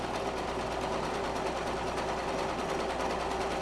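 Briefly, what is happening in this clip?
Brother electric sewing machine running at a steady speed, stitching through canvas with a rapid, even needle rhythm.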